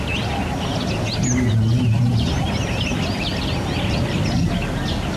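Many small birds chirping at once: a busy chorus of short, high chirps over steady outdoor background noise, with a brief low hum about one and a half seconds in.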